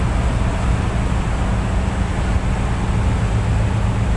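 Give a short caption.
Tugboat diesel engine running steadily: a deep, even drone, with a hiss of wind and water over it.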